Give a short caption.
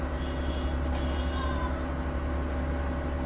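A car engine idling at a standstill, heard from inside the cabin as a steady low hum with a few faint clicks.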